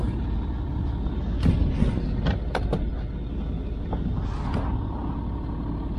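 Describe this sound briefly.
Land Rover Discovery 4 engine idling steadily with the driver's door open, with scattered knocks and clicks of gear being handled at the door.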